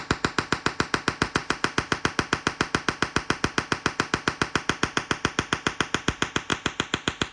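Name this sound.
Tesla coil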